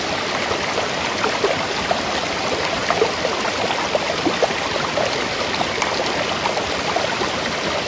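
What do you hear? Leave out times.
Shallow stream running over flat rocks, a steady rushing of water.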